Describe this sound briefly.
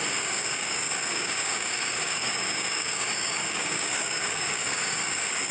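Steady high-pitched trilling of night insects, over the soft, even hiss of a burning red pyrotechnic flare.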